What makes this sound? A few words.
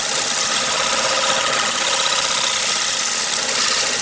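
wood lathe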